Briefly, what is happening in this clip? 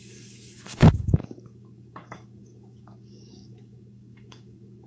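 A toddler eating a biscuit, with small scattered mouth clicks over a steady low hum.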